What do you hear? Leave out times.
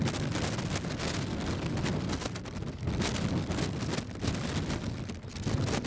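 Wind buffeting the microphone: a loud, gusty rumble that rises and falls without letting up.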